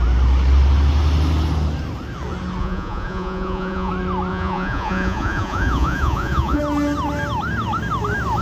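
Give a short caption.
Heavy Scania lorries driving past one after another, diesel engines rumbling.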